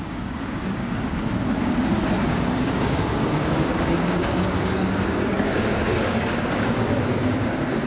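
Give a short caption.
RVZ-6 tram running with its electric traction motors whining.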